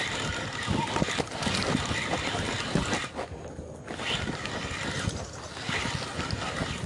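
Light splashing and sloshing of water as a bait is worked on the surface with a long fishing pole, with scattered knocks of handling noise.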